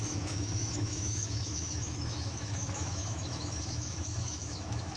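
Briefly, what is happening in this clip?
Boat engine running steadily under way, a low drone.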